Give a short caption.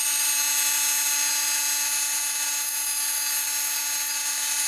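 CNC plasma cutter cutting steel plate.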